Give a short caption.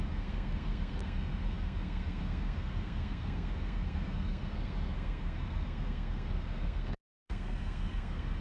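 Steady low rumbling noise of wind buffeting a phone microphone at the quay edge.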